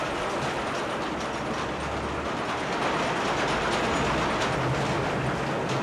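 Heavy coal-mining machine working at the face underground: a steady, loud mechanical din with a light rattle of clicks through it.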